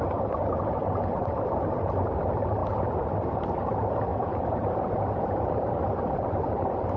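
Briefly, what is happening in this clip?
Water running steadily into a limestone cave mouth, a full, low rush of flowing water.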